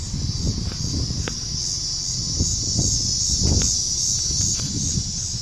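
Steady high-pitched chorus of insects, such as crickets, over a low rumble, with a couple of faint clicks.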